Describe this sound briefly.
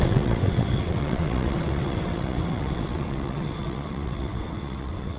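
MBTA commuter rail train with bi-level coaches rumbling past on the track.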